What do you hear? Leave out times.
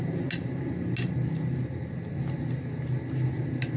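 A spoon clinking and scraping against a glass bowl while stirring a wet, mayonnaise-coated shredded vegetable filling: about a dozen irregular sharp clinks over a low, steady hum.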